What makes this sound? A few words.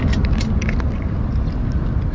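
traffic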